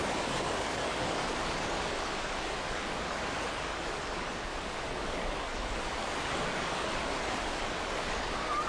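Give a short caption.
Ocean surf: a steady wash of breaking waves that swells and eases gently.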